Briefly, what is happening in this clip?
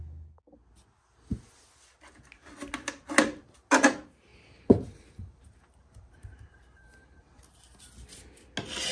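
A hand-held sharpening stone rubbed rapidly back and forth along the steel blade of an old P.S. & W. Co. drawknife, honing the edge.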